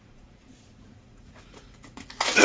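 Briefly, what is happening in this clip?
Handling of cardboard trading-card boxes on a table: scattered light taps and knocks as a box lid is closed and boxes are stacked and set down.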